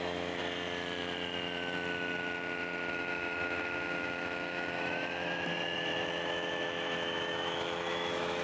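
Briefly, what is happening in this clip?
Radio-controlled model airplane in flight, its motor and propeller droning steadily.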